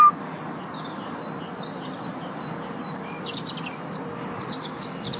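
Three short, loud, high-pitched pips in quick succession under half a second in. After them, birds chirp and trill over a steady outdoor background hiss.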